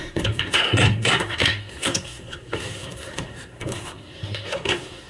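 Wooden clamps and black plastic wing knobs being handled and set down on a CNC machine's bed: a series of light clicks and knocks that thin out and stop about four and a half seconds in.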